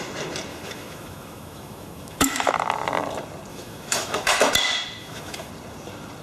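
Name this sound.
airsoft rifle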